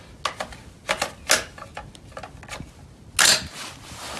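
Metallic clicks of the action of a Rock River Arms .308 AR-style rifle being handled while a round is loaded, then one loud sharp clack about three and a half seconds in as the bolt is let slam forward on the round. The bolt does not fully close into battery.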